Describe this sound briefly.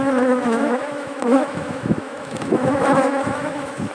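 A honeybee colony buzzing around an opened hive: a steady, wavering hum, with a few sharp knocks of comb frames being handled and shaken.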